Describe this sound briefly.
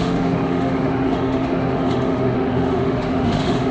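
Rear-cabin sound of a Mercedes-Benz Conecto NGT city bus under way: its turbocharged OM 936 G natural-gas (CNG) engine runs steadily with a low hum.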